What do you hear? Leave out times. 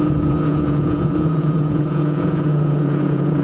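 Mini quadcopter's electric motors and propellers droning steadily, heard through the onboard camera.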